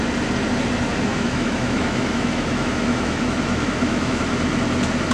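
Heavy diesel engine running steadily, a constant low drone, with a couple of faint clicks near the end.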